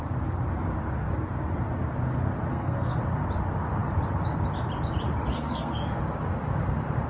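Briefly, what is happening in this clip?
A small bird chirping in two runs of quick, high chirps.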